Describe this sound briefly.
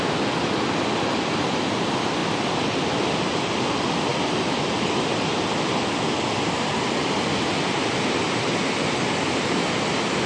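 Shallow river water rushing steadily over rapids, an even, unbroken rush of flowing water.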